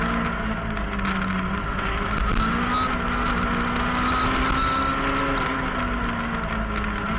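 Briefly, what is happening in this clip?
Rally car engine heard from inside the cabin while driven hard on a stage. The revs climb and drop repeatedly through gear changes and lifts for corners, over constant road and tyre noise.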